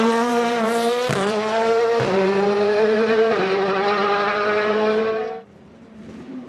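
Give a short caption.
Ford Fiesta WRC rally cars' turbocharged four-cylinder engines accelerating hard, revving up through the gears in rising steps with a short break at each upshift.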